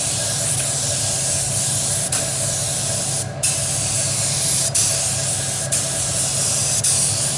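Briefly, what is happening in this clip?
DeVilbiss SRi Pro Lite S spray gun atomising water-based leather paint: a steady hiss of air and paint, cut by about five short pauses as the trigger is let off.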